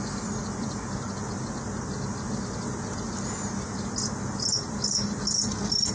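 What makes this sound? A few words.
cricket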